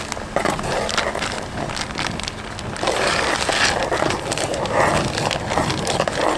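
A bag crinkling and rustling with small crackles as dry oatmeal mix is tipped and shaken out of it into a pot of boiling water.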